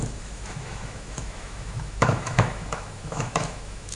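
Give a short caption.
A few faint, scattered clicks and taps of a precision screwdriver and small plastic parts and screws being handled on a tabletop while a vacuum floor head is taken apart.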